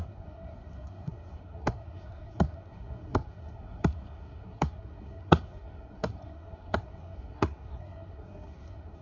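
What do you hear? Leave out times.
Hatchet chopping dead branches for firewood.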